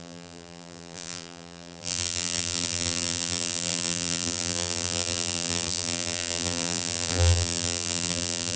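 Gas stove burner flame hissing steadily, starting suddenly about one and a half seconds in. A sharp click about five and a half seconds in and a short thump about a second and a half later.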